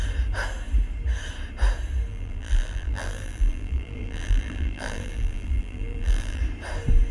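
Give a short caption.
A woman breathing hard and gasping inside a spacesuit helmet.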